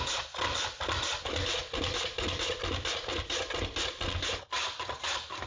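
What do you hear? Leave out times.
A raw potato being pushed back and forth over a plastic julienne slicer's blades into a glass bowl, in fast, even grating strokes. There are two runs of it.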